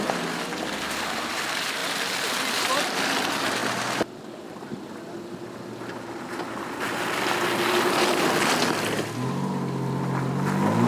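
Off-road 4x4 vehicles driving along a muddy dirt track, engines running under tyre and gravel noise. Twice, at the start and in the last couple of seconds, an engine note rises as a vehicle climbs towards the camera. About four seconds in, the sound drops suddenly to a quieter level.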